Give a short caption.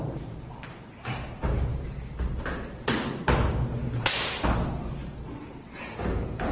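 Stamps and strikes of a Mantis Fist kung fu form: about a dozen sharp thuds and cracks at irregular intervals, each echoing in a bare hall with a wooden floor.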